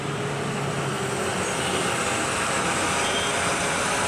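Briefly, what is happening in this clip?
Heavy loaded lorry's engine running steadily at low speed.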